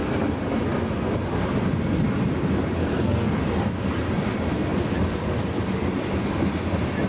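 Tank cars of a freight train rolling past, a steady rumble of steel wheels running on the rails.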